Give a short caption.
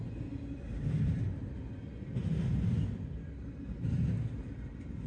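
Double-stack intermodal freight train rolling past at close range.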